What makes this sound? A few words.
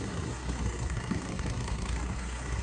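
tractor engine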